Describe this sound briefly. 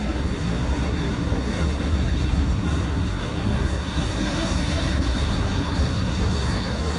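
Double-stack intermodal train's well cars rolling past steadily, a low rumble of steel wheels on rail, with thin high wheel squeals coming and going as the cars take the curve.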